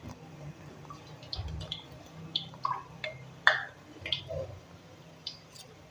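A metal spoon scraping and clicking on a perforated slotted ladle as gram-flour boondi batter is pushed through it, the drops falling into hot frying oil. The result is a string of irregular short clicks and drips, the sharpest a little past halfway.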